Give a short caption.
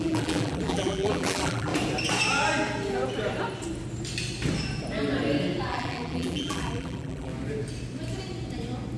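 Badminton rackets striking a shuttlecock during doubles rallies: sharp hits at irregular intervals, echoing in a large sports hall, with voices around.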